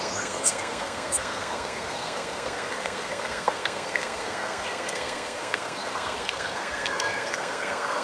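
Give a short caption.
Rural outdoor ambience full of birds calling.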